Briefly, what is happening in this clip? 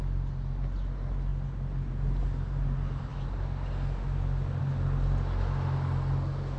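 Motor vehicle engine running steadily, a low even hum.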